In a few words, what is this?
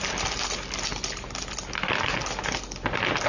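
pouring nuts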